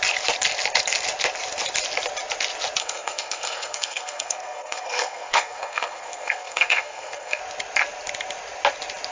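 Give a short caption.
Hands mixing salted napa cabbage with a wet gochugaru chili paste in a plastic bowl.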